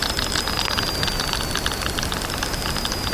Earthenware vessel placed in a spring
An earthenware (ceramic) vessel submerged under water. The vase has been fitted with a contact microphone and the sound is produced by air escaping its pours as they are filled with water. The item is made from the clay sourced from the spring.